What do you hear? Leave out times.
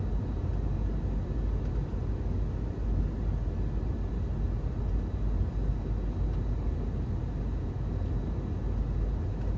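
Steady in-cabin noise of an Airbus A321 in descent, heard from a window seat over the wing: engines and airflow running as a loud, even rumble with a faint steady whine.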